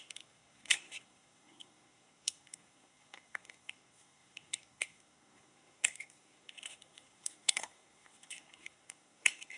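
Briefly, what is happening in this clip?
Small metal tool working at a padlock, prying at the clip that holds the lock's core in: irregular sharp metallic clicks and scrapes, some in quick clusters.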